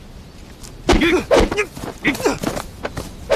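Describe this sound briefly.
Men grunting and yelling in a hand-to-hand fight, with thuds of blows and scuffling feet.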